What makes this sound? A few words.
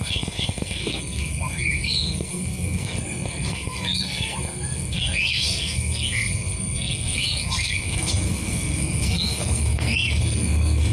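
birds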